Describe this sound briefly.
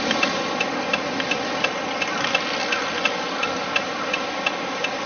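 Snow-sweeper tram's rotating brooms brushing snow off the rails, fading out as it moves away. A faint steady hum remains.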